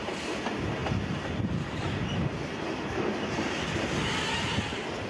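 Freight train cars rolling past on the rails, a steady rumble and clatter of wheels.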